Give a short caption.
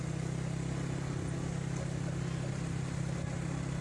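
Motorcycle engine running steadily while riding at low cruising speed.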